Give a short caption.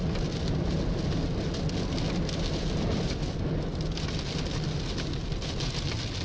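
Heavy rain and wind pounding a moving vehicle, with a steady deep rumble throughout.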